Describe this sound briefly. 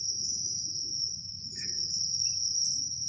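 Steady, high-pitched chorus of tropical forest insects, one unbroken buzzing drone.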